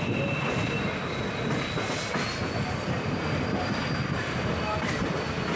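Indian Railways passenger train running on the rails with a steady rumble of wheels. A thin, high wheel squeal holds throughout and rises slightly in pitch midway. A few sharp clacks come as the wheels cross rail joints.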